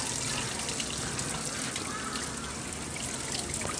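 Water pouring in a steady stream out of the side outlet of a 4-inch PVC pipe elbow, trickling and dripping as it falls: the old water being drained from a hydroponic growing pipe so it can be changed.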